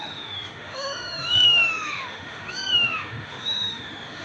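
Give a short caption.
Persian kittens mewing repeatedly.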